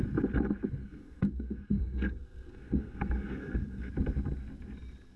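Wind rumbling on the microphone mounted on a fishing kayak, with repeated knocks and clatters against the kayak's plastic hull as a gar and the fishing rod are handled on it; one sharp knock comes just under one and a half seconds in.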